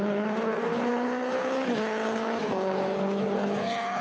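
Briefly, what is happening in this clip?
Rally cars' engines revving hard at full throttle, a Volkswagen Polo GTI Rally2 and later a Renault Clio. The pitch climbs repeatedly through the gears, drops sharply at each shift, and falls and rises again through the corners.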